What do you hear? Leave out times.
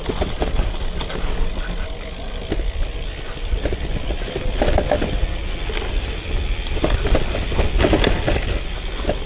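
Gravel bike riding fast over a dirt singletrack trail: constant tyre rumble and wind on the handlebar-mounted camera.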